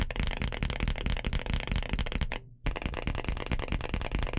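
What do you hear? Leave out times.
Fast typing on a Momoka Zoo65 mechanical keyboard with Silver Bullet Morandi frankenswitches, an FR4 plate and PBT keycaps: a dense run of key clacks.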